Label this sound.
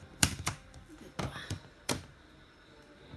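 storage box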